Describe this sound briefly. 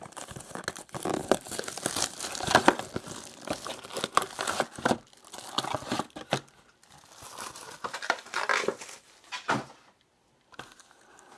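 Plastic shrink-wrap being torn and peeled off a trading-card hobby box, crinkling and crackling, with sharp clicks and taps as the cardboard box is handled.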